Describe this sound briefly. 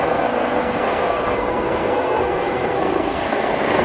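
Eurocopter H135 (EC135) twin-turbine helicopter running at close range.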